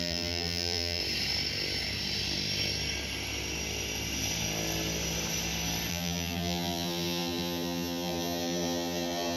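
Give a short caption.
Single-engine turboprop plane of the Cessna Caravan type running on the ground, with a steady high turbine whine.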